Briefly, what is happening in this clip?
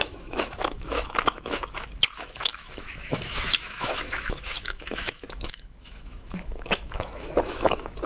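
Close-miked eating sounds: biting into and chewing rumali roti wrapped around tandoori momos, a steady run of wet chewing with many sharp clicky bites.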